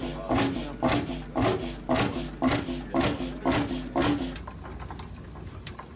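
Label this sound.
stationary engine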